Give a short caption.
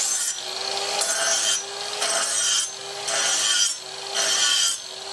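Angle grinder with an abrasive disc grinding steel.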